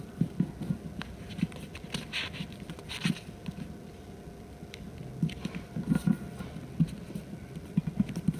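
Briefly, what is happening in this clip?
Sheet of paper being folded and creased by hand on a glass tabletop: faint, intermittent rustles and crinkles with short clicks and soft knocks as fingers press and run along the folds.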